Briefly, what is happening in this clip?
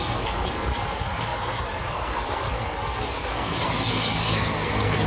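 Steady outdoor insect drone.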